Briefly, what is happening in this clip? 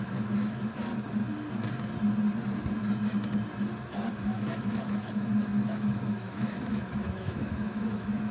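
Voron 3D printer running a print: its stepper motors hum with a wavering pitch as the toolhead moves, over a steady whir.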